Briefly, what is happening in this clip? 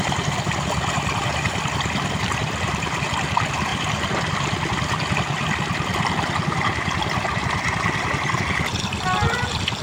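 An 8 hp diesel water pump set running steadily with a constant low hum, with irrigation water flowing and trickling over it.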